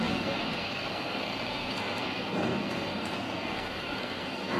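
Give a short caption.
Dense, steady roar of noise with faint held tones inside it and a few brief swells, from an experimental sound collage of field recordings and radio material.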